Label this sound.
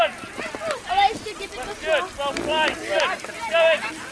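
children shouting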